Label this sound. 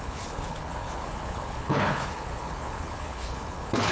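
knocks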